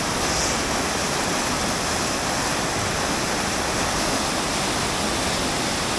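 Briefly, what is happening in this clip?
River rapids on a partly frozen river, water rushing steadily beneath and out from under the ice.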